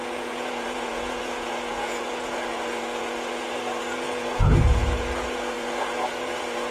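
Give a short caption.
Black+Decker personal sports blender motor running steadily at a constant pitch, held on by its push button. It is blending apple, pomegranate and ice with added water into juice, and now grinding it well.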